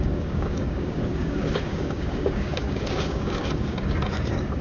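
Small plastic wiring connectors and wires clicking and rattling lightly as they are handled, a few faint ticks from about one and a half seconds in, over a steady low rumble.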